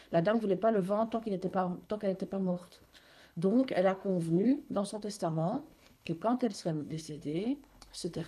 Mont-Saint-Guibert, Belgique - Fort Saint-Héribert
Fragment of an interview of Françoise Legros. Her father bought a forest and he acquired almost unexpectedly a massive undeground fortification. She explains what the foundation do, in aim to renovate this old place.
Mont-Saint-Guibert, Belgium, February 2016